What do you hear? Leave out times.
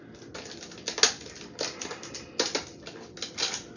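Clear plastic false-eyelash cases clicking and clattering against each other as they are handled, a rapid irregular run of sharp taps.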